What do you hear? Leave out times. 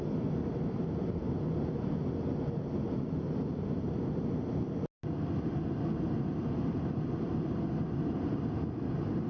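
Steady in-flight cabin noise of an airliner: a constant low rush of engine and airflow sound heard from inside the cabin.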